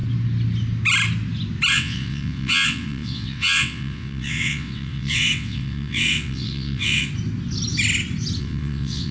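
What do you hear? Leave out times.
A vehicle goes by.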